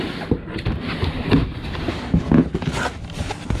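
Scissors cutting the packing tape on a cardboard shipping box, then the cardboard flaps being pulled open, with rustling and three sharp knocks about a second apart.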